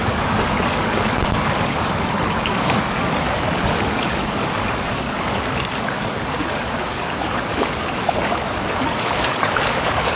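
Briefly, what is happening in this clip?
Shallow river running over stones, a steady rushing.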